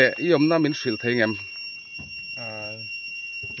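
A man talking, with a brief pause broken by a drawn-out voiced sound in the middle. A faint, steady, high-pitched whine runs behind the voice.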